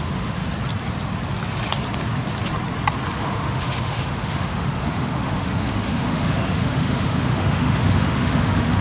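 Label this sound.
ambient noise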